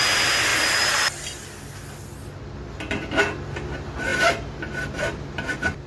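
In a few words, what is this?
power tool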